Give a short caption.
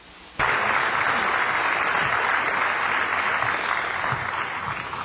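Audience applauding.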